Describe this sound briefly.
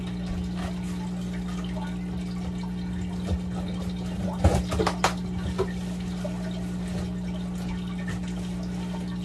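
A steady low hum, with a few sharp clicks and scrapes of a cardboard box being handled and cut open with a knife.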